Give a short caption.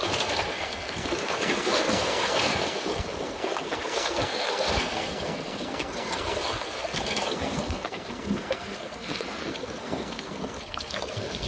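Water flowing steadily.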